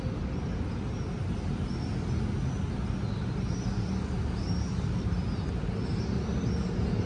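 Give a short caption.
Steady low rumble of marina background noise.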